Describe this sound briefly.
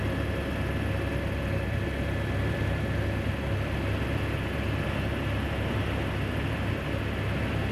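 A helicopter's engine and rotor heard from inside the cabin in flight.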